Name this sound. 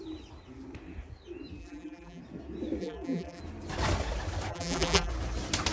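pigeon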